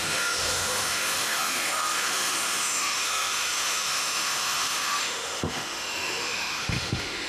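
Power saw cutting through lumber, running loud and steady under load, easing slightly about five and a half seconds in, with a few knocks near the end.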